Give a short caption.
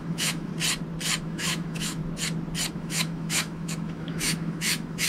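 Stiff flat paintbrush dry-brushing across a painted XPS foam column.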